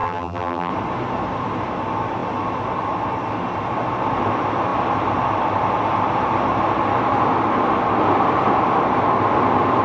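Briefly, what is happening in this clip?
Kobe City Subway 6000-series electric train running.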